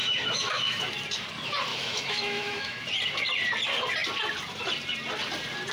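A flock of chickens clucking and calling in short, scattered notes around a freshly filled hanging feeder.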